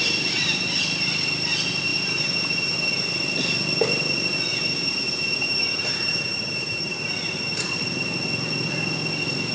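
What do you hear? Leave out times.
Steady high-pitched insect drone, one unbroken tone with a fainter higher overtone, over a background of outdoor ambience.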